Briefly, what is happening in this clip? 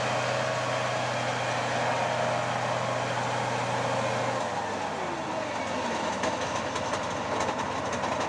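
Heavy tracked recovery vehicle driving off, its diesel engine running hard and its steel tracks clattering.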